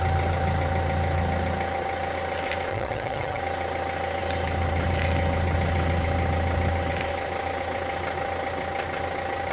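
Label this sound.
van engine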